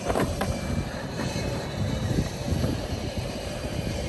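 Skateboard wheels rolling on the concrete of a skate pool, a steady low rumble, with two sharp clacks within the first second.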